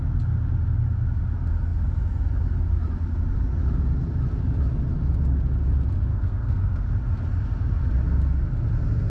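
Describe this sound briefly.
Vehicle driving at low speed, heard from inside the cabin: a steady low engine and road rumble.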